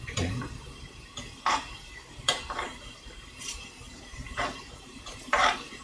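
Spoon scraping and clinking against the inside of an earthenware ttukbaegi pot while stirring egg mixture that is starting to set on the bottom. The strokes are short and separate, a few seconds apart.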